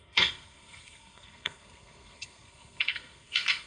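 A sharp click about half a second in, then from about three seconds in, quick clusters of small clicks and rattles as loose electrolytic capacitors knock against each other and a plastic tray while being picked through.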